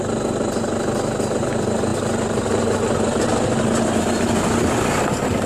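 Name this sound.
engine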